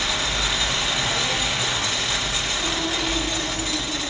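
Jet car's jet engine running steadily: a loud, even rush of air with a steady high whine, and a lower hum joining near the end.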